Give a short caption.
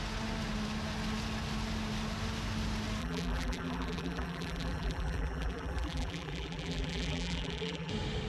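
Claas 990 forage harvester running under load while chopping corn and blowing silage, a loud steady machine drone with a steady hum.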